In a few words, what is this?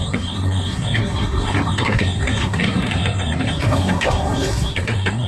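chicken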